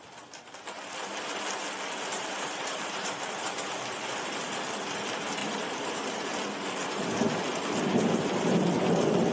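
Heavy rain falling steadily, growing louder about half a second in. A low rumble of thunder rolls in about six and a half seconds in and is the loudest sound near the end.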